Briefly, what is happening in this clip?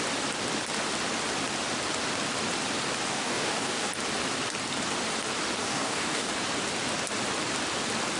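Wood campfire crackling with a steady dense hiss, with a few sharp pops standing out.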